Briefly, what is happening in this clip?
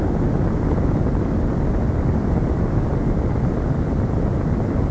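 Steady wind rush on the onboard camera microphone of a Slow Stick RC plane gliding on its descent. There is no motor tone, and a few brief clicks come now and then.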